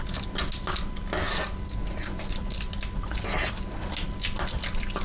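Crumbled chalk being stirred into soaked chalk paste: a run of irregular crunchy clicks.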